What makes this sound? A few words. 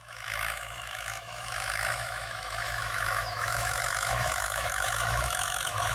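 tractor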